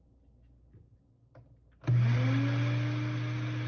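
Countertop electric blender switched on about halfway through, its motor spinning up with a rising whine and then running steadily as it blends a liquid mix of milk, cocoa and sugar. Before it starts, a few faint clicks as the blender is handled.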